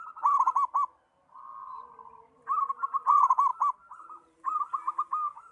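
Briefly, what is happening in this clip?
Zebra dove (perkutut) cooing.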